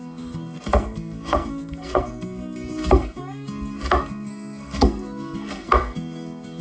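Kitchen knife chopping carrot on a wooden cutting board: seven sharp knocks of the blade striking the board, spaced unevenly about half a second to a second apart.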